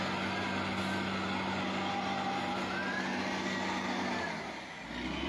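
Heavy snow-clearing vehicle's engine running steadily, its note dropping about four and a half seconds in to a deeper, lower hum.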